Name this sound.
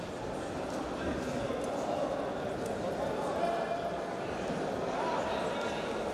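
whistle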